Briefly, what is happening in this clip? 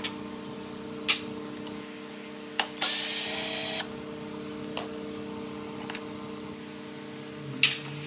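Cordless drill-driver with a 10 mm socket spinning the nuts off the air-filter housing of a Honda GCV160 mower engine.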